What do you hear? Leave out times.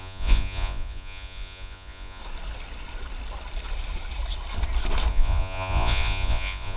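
Small sailing catamaran under way: wind buffeting the microphone.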